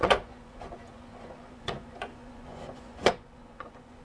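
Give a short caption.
Small electric motor of a scratch-built scale dump trailer's bed lift running with a steady hum, with irregular sharp clicks and ticks throughout.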